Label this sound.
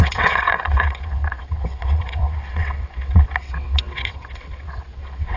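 airsoft game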